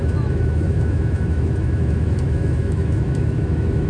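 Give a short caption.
Cabin noise of a Boeing 737-800 in flight, heard at a window seat over the wing.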